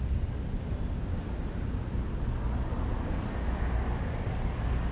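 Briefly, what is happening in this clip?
Steady low rumble of wind buffeting the camera microphone outdoors.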